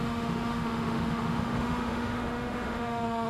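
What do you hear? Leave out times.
Multirotor drone's electric motors and propellers humming steadily, heard from the drone's own camera.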